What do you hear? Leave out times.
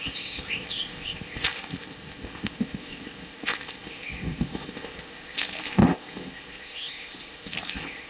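Pond-side outdoor ambience: a bird calls in quick repeated trills, in two runs, while small splashes and a few sharp clicks come as bait is scattered onto the water.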